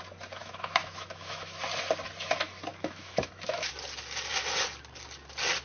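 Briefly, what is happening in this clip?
Stainless steel pot and lid being handled: scattered metal clinks and knocks.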